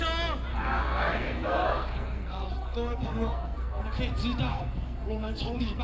行政院, Taiwan - occupied the Executive Yuan
Student activism, Walking through the site in protest, People and students occupied the Executive Yuan